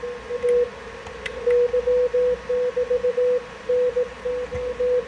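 Morse code (CW) signal on the 20-metre amateur band at 14.034 MHz, received on a ham radio: a single-pitched beep keyed on and off in dots and dashes, with a short pause about a second in.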